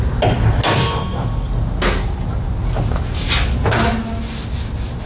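Hood of a 1985 Toyota Celica GTS being lowered and pushed down onto its latch: a handful of sharp knocks and clunks, the loudest about half a second in and about three and a half seconds in, the last ringing briefly.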